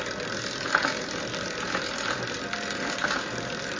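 Bicycles rolling along a paved path: a steady hiss with light mechanical clicks about once a second.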